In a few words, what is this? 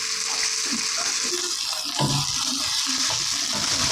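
frying onion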